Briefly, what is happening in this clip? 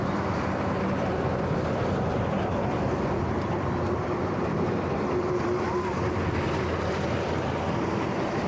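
Loud steady rushing noise of wind buffeting the microphone at a windy lakeshore, with a faint low steady hum underneath.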